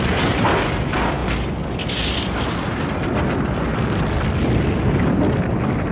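Steel rocket service tower coming down in an explosive demolition: a continuous heavy rumble of the falling structure, with sharp cracks about half a second in.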